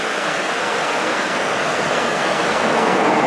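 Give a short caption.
Rubber-tyred Sapporo Municipal Subway train running past the platform: a steady rushing of tyres and air that slowly grows louder.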